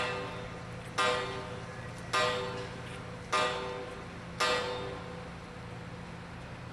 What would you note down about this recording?
equipment used: Marantz PMD670 recorder with 2 Audio Technica Pro31, Construction at Concordia's Hall Building